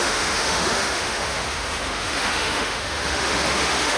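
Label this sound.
ocean waves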